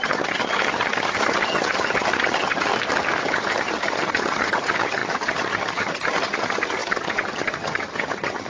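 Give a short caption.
Audience applauding.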